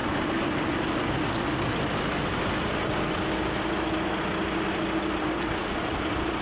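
Road vehicles idling: a steady low engine hum under an even rushing hiss.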